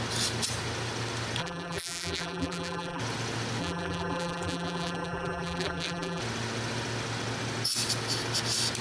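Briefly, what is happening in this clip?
A few handling clicks over a low steady hum.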